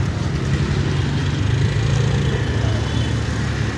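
Road traffic: a steady low engine hum from passing cars, motorbikes and auto-rickshaws.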